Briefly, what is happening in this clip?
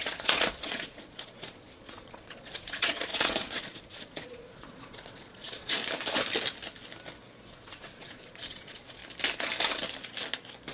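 Plastic-foil trading card pack wrappers being torn open and crinkled.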